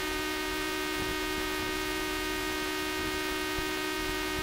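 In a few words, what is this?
hum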